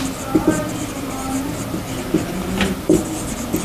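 Marker writing on a whiteboard: faint scratches and squeaks of the felt tip on the board, with a small click about three seconds in.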